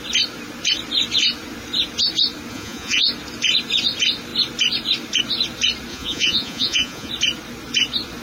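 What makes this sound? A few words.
animal chirps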